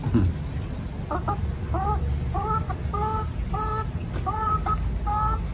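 A hen calling: a run of about eight short calls, each rising then holding level, about two a second.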